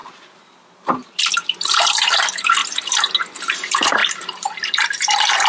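Antifreeze coolant pouring out of the Honda Accord radiator's lower hose outlet and splashing into a bucket as the radiator drains, after a short knock about a second in. The splashing starts suddenly about one and a half seconds in and keeps going.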